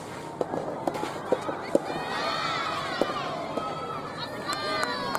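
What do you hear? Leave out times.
Soft tennis rubber balls popping off rackets and bouncing during a rally, as many sharp irregular clicks.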